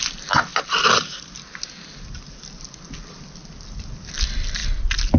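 A few sharp clinks and clatter of kitchen utensils in the first second, the loudest about half a second in. Then quiet, with faint rustling and handling noise near the end.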